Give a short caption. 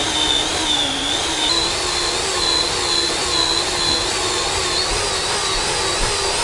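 Electric stand mixer with twin beaters running in a stainless steel bowl, mixing cake batter.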